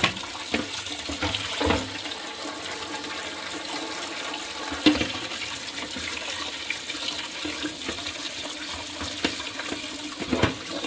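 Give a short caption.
Tap water running steadily onto a plucked duck and a perforated metal strainer in a stainless steel sink, with scattered knocks and scrapes as the duck is handled and scraped with a knife.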